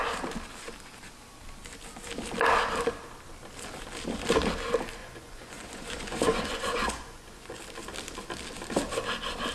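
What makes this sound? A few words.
knife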